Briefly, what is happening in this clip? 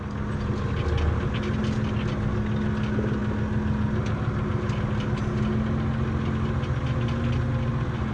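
Renault farm tractor's diesel engine running steadily, heard from inside the cab.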